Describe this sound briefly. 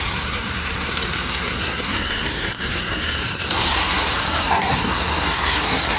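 Massey Ferguson diesel tractor engine running while hauling a trolley heavily loaded with sand, so heavy that the tractor's front wheels lift off the ground.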